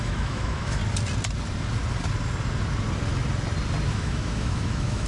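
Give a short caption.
Outdoor street ambience: a steady low rumble of road traffic.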